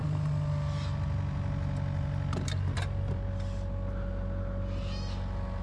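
Diesel engine of an earthmoving machine running steadily at low revs, with a few sharp metallic clanks about two and a half to three seconds in and a short high squeal about five seconds in.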